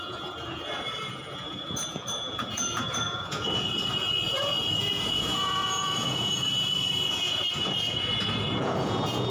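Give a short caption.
Kolkata tram running on street rails, heard from inside the car: a rumble with clicks and knocks.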